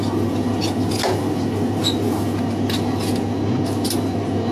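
Butcher's knife deboning lamb: light clicks and scrapes of the blade working along the bone, with one sharp, louder click about a second in. A steady low hum runs underneath.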